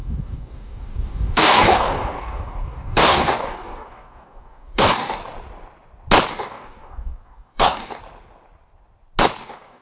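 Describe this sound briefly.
Glock 19 Gen4 9mm pistol firing.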